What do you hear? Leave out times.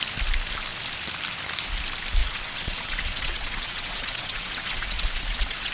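Steady light rain falling, an even patter of drops.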